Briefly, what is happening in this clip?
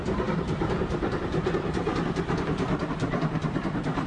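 Great Western steam tank locomotives working trains past, with rhythmic exhaust beats and wheels clattering over the rail joints.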